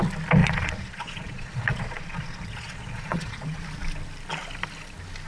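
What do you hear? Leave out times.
Paddling on open water heard at the waterline of a sprint canoe: irregular splashes and slaps of water close by, over a steady low rumble.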